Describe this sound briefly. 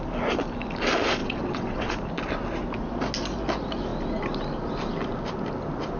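A person eating Chapagetti black-bean instant noodles.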